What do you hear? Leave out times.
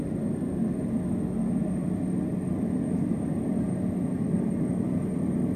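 Embraer E190 jet airliner's GE CF34 turbofan engines running at taxi power.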